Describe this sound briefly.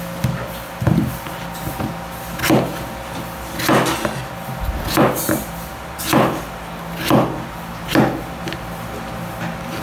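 Kitchen knife chopping squash on a wooden cutting board: irregular sharp knocks as the blade cuts through and strikes the board, sometimes two or three in quick succession.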